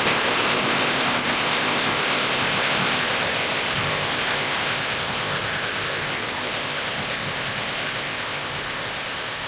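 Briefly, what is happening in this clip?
Heavy rain pouring down steadily, a dense even hiss.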